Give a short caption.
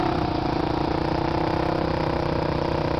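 A 2006 Yamaha Grizzly 660 ATV's single-cylinder four-stroke engine running loud under load, revving up and down over and over as it pulls through deep mud.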